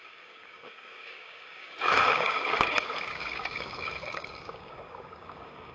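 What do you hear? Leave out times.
Water rushing and splashing over a waterproofed action camera as it is pulled through the sea and breaks the surface.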